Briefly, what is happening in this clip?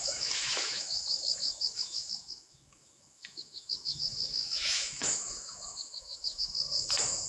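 Insects chirping in rapid, high-pitched pulsed trills that break off briefly a couple of times.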